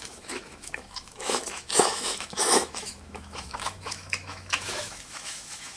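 Close-up chewing of a mouthful of raw shredded cabbage salad: a run of crisp crunches, loudest about one and a half and two and a half seconds in.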